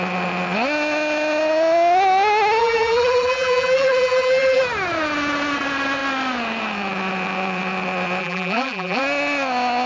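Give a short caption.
Traxxas T-Maxx 2.5R's small two-stroke nitro engine heard from on board the truck, revving high under throttle and falling back toward idle again and again.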